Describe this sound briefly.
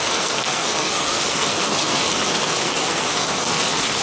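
Heavy rain falling steadily.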